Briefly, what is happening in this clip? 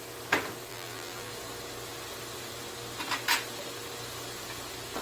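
Chicken and masala gently sizzling in a wok on the stove.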